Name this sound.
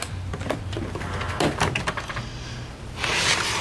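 briefcase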